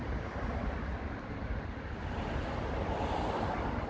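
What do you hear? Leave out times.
Road traffic going by.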